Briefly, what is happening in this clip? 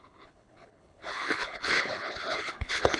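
A person breathing hard and close to the microphone, in uneven, noisy panting breaths with short pauses between them.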